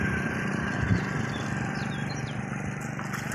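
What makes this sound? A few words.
engine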